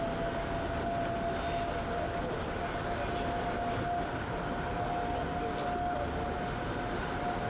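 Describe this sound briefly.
JF-17 Thunder's single RD-93 turbofan on landing approach with gear down: a steady, loud jet roar carrying a whine that holds its pitch.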